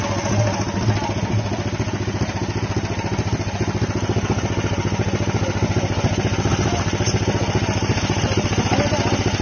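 A small engine running steadily at a fast idle, its rapid firing pulses even throughout.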